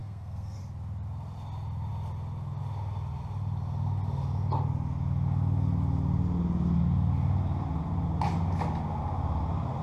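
A low engine drone that grows louder toward the middle and then eases off, with a sharp knock about five seconds in and two quick knocks near the end.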